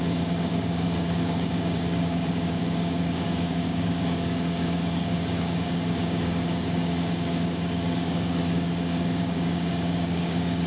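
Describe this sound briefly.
A high-wing light aircraft's engine and propeller running steadily in flight, heard inside the cabin with an even rush of air noise. The pitch and loudness hold constant throughout.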